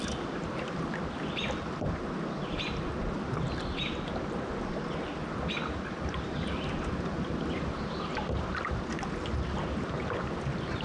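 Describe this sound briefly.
Kayak moving along a river: faint water sounds along the hull.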